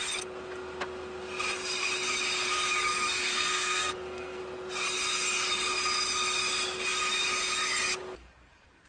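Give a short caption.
Bandsaw cutting a curve through a thick wood blank: a steady whine of the running saw under the rasping hiss of the blade in the wood, broken by several short gaps.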